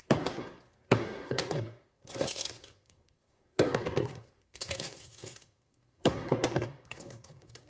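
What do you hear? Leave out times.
Hammer blows smashing the glass front of an iPhone 8 Plus, each strike a sharp crack with the crunch of shattering glass. A few spaced blows come first.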